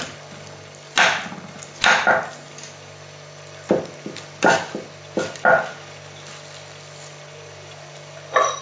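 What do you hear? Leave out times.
Metal serving utensils cutting and lifting a baked potato gratin in a ceramic baking dish.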